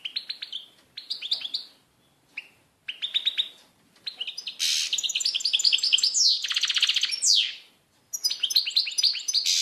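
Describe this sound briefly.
European goldfinch singing.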